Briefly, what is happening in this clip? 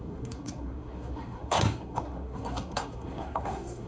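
Small 3D-printed PLA plastic skeleton-lock parts clicking and tapping as they are handled and pressed together by hand on a tabletop. The clicks are irregular, sometimes in quick clusters.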